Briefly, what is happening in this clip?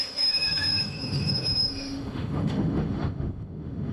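Somerset & Dorset 7F 2-8-0 steam locomotive No. 53808 working hard up a curving grade with a train of coaches, its steady exhaust chuffing and the coaches' wheel and rail noise growing louder as it approaches.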